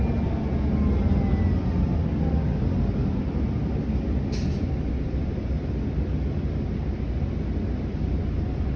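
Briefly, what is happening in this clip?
Solaris Urbino 18 III articulated bus running with a steady low rumble.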